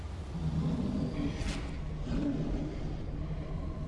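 Loud, low rumble in a rock band's intro track, with a brief rushing hiss about one and a half seconds in.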